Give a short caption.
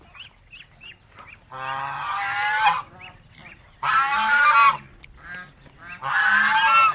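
Domestic goose honking.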